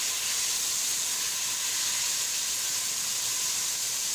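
Fried onions and ginger-garlic paste sizzling steadily in hot oil in an aluminium pot, being sautéed and stirred with a wooden spatula.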